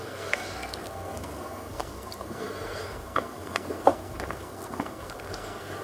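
Wooden spoon clicking and scraping against a ceramic plate while scooping thick chili sauce: a few light, scattered taps, the sharpest about four seconds in.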